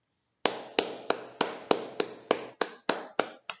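One person clapping steadily, about three claps a second, starting under a second in.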